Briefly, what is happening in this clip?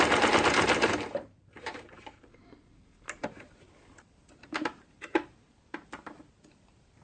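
Electric domestic sewing machine stitching through layers of fabric in three runs.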